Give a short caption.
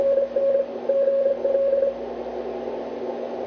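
Morse code (CW) signal from an amateur radio transceiver's speaker.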